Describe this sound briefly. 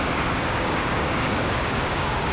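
Formula Vee race car's 1200cc air-cooled Volkswagen flat-four running at high, nearly steady revs under heavy wind noise, heard onboard.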